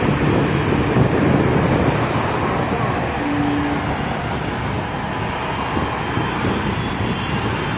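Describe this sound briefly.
Heavy highway traffic: a steady rush of tyres and engines from cars and trucks passing on a multi-lane road.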